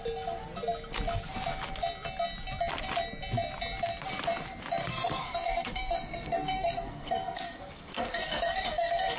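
Bells hung on a flock of sheep clanking as the animals move, many bells of different pitches ringing over one another in short uneven strokes with sharp clinks.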